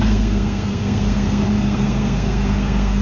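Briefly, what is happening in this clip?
A car engine idling steadily.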